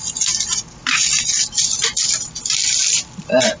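A brown kraft paper bag rustling and crinkling in irregular clusters as hands fold and press it flat.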